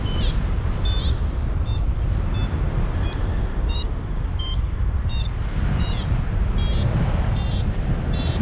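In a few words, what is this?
variometer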